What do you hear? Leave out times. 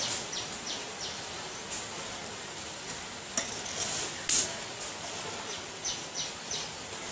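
Steel spoon scraping and clinking against a steel bowl while stirring rice flour and water, in short runs of three or four quick scrapes.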